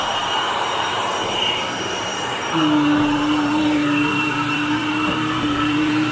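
Upright vacuum cleaner running as it is pushed over carpet. About two and a half seconds in, a steady low hum joins the motor noise and holds.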